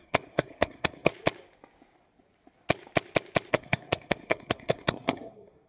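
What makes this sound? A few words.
paintball marker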